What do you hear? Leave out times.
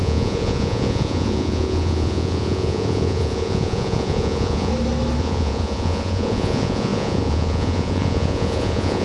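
Cummins ISL diesel and Voith D864.3E automatic transmission of a New Flyer D40LF bus, heard from inside the cabin.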